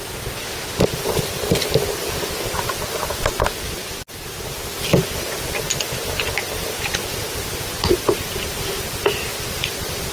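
Scattered light clicks and taps of a disassembled motorcycle brake caliper half and its small parts being handled, with two sharper knocks close together about three seconds in.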